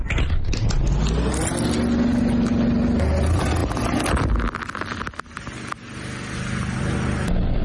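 A car tyre rolling over and squashing a plastic toy ball, then a row of soda cans bursting under the tyre with a burst of cracking and crunching, over the sound of the car.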